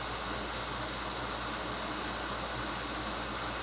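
Hot air rework station blowing a steady hiss of hot air onto a chip being reflowed on a circuit board.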